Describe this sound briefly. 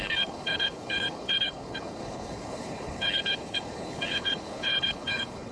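Garrett Ace Apex metal detector sounding short repeated target beeps as its coil sweeps over a buried metal object.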